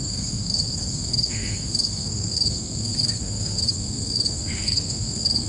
Queeny Park, Town and Country, Missouri, USA - Emergency Locator 25
Recording from emergency locator 25